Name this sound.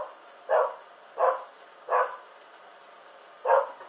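dog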